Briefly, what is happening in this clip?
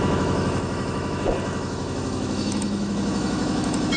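A steady engine-like running drone throughout.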